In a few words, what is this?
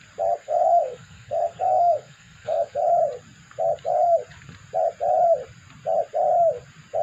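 dove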